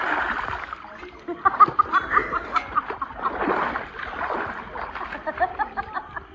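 Pool water splashing and sloshing as a swimmer reaches the ladder and hauls himself out, water streaming off him. A quick run of short high-pitched notes comes about one and a half seconds in and again near the end.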